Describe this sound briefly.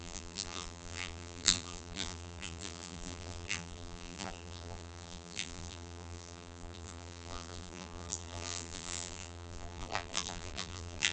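Eating sounds: scattered light clicks of chopsticks against the food bowls, with chewing and mouth noises, over a low steady hum.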